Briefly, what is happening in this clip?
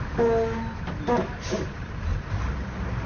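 Heavy diesel truck engine running.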